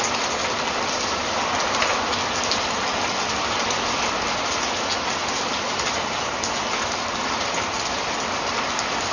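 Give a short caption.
Steady rain falling on a surface, heard as an even hiss full of small drop clicks, with a few sharper single drops.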